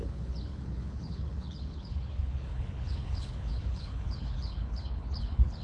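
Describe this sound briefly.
Small birds chirping.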